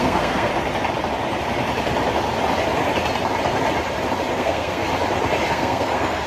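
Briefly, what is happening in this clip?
WAP7 electric locomotive and its express train of passenger coaches passing at speed.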